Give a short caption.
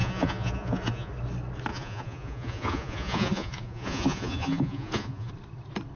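Irregular metallic clicks and clinks of a hand tool and bolt against the steel bracket of a car's heater blower housing as a bolt is worked into a hard-to-reach spot.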